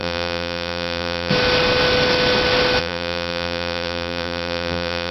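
Steady electrical hum with a thin high whine over background hiss, and a few faint clicks of dog claws on bare wooden floorboards.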